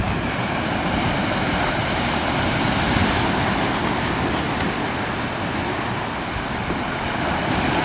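Ocean surf breaking on a sandy shore, a steady wash of waves.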